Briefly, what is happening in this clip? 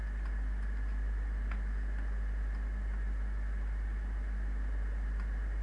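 Computer keyboard keys clicking a few times, scattered, as code is typed, over a steady low hum and hiss with a thin high whine from the recording setup.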